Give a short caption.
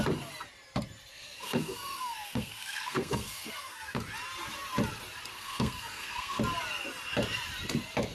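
A heavy wooden mallet knocking wooden wedges into a thick timber plank.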